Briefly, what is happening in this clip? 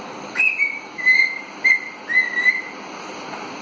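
Young Alexandrine parakeet whistling.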